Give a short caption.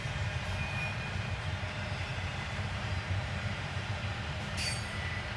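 Double-stack container train's well cars rolling past: a steady rumble of steel wheels on the rails.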